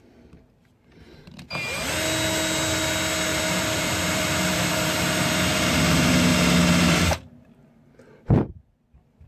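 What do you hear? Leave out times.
Electric drill spinning a 1/2-inch high-speed-steel countersink bit into a wooden board, cutting the recess for a screw head. It runs in three bursts.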